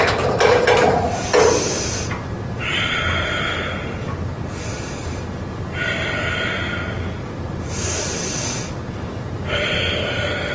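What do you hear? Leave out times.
A person breathing deeply in a slow, even in-and-out rhythm, about three full breaths, during a Pilates stretch.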